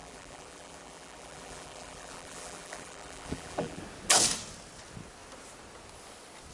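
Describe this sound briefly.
Knocks, clicks and rustling from someone shifting about in a camouflage-net hide and handling a shotgun, over steady wind noise. The sounds come in two clusters.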